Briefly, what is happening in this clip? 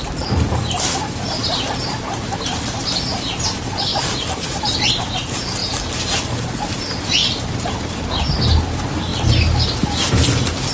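Guinea pigs feeding on fresh-cut grass: rustling and chewing of the blades.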